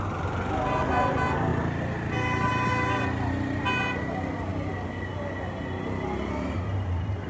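Street traffic noise with a vehicle horn tooting about two and a half seconds in and again briefly a second later.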